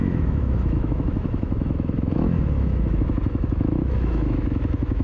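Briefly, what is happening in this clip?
Dirt bike engine running under riding load, its pitch climbing and dropping again and again as the throttle is opened and closed and the gears change.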